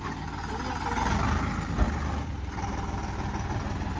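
Diesel engine of an Eicher 368 tractor running steadily, with a single thump about halfway through.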